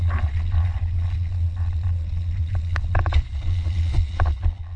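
Wind buffeting the microphone of a board-mounted action camera on a moving windfoil board, over rushing and splashing water. A few sharp knocks come about three seconds in.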